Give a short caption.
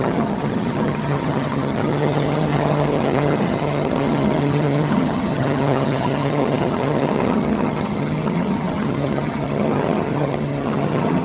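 Segway x2 off-road transporters' electric drive motors whining as they are ridden at speed in a race, the pitch rising and falling slowly with speed, over a steady rumble of wind on the microphone.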